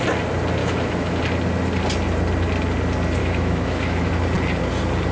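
Zeppelin NT airship's piston engines and propellers droning steadily, heard from inside the gondola.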